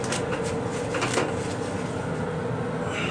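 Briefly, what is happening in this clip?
Toilet paper pulled off the roll in a wall dispenser and torn.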